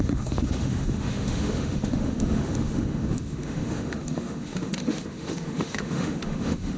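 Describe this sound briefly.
Wind buffeting the microphone aboard a small inflatable boat, a steady low rumble, with many short knocks and rustles of fishing gear being handled.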